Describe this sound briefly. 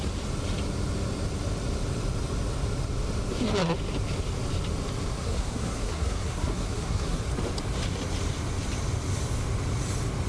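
Steady low rumble of a car driving on a snow-covered road, engine and tyre noise heard from inside the cabin.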